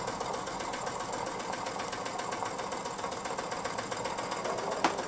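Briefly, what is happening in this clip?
Mamod SP8 model stationary steam engine running on steam with its regulator opened, a fast, steady, even mechanical beat.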